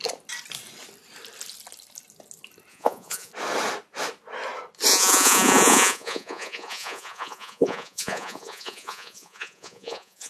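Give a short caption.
Close-miked eating of ramen: a run of wet chewing and smacking clicks, with two slurps.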